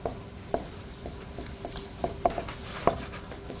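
Marker writing on a whiteboard: a string of faint, short strokes and taps as letters are written out.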